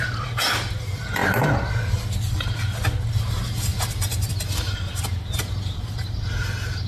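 Handling noise at a bench vise: two sharp clicks about a half and one and a half seconds in as the tap and its wrench are handled and set down, then a paper towel rubbing over the freshly tapped aluminium block, with small scattered ticks. A steady low hum runs underneath.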